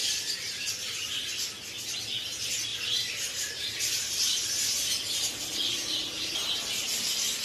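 Coconut-fibre (coir) rope rubbing and rasping as it is twisted and gripped with pliers by hand, with small birds chattering steadily in the background.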